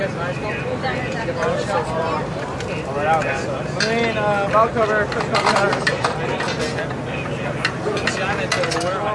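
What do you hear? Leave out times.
People talking and calling out over a steady low hum, mixed with frequent short metallic clinks of hand tools and parts as a small-block Chevy engine is taken apart on its stand.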